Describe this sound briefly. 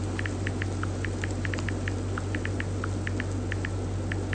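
Smartphone on-screen keyboard clicking as a message is typed.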